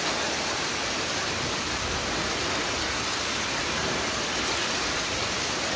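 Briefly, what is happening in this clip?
Heavy downpour.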